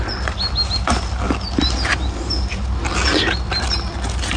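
Rustling of squash leaves and dry straw mulch as a hand picks the flowers, with sharp snapping clicks, the loudest right at the start and another about a second in. Faint short, high, falling bird chirps repeat in the background.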